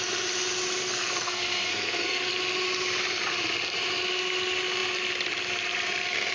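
Electric hand mixer running at a steady speed, its twin beaters churning thin, liquid ice cream batter in a bowl: an even motor whine with a constant hum.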